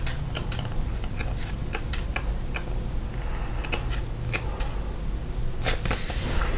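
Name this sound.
paper pages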